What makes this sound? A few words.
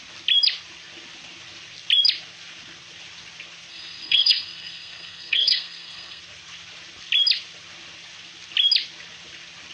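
tailorbird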